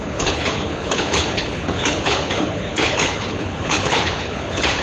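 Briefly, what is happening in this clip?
Indian Railways passenger coaches rolling past, their wheels clacking in a steady rhythm over the rail joints.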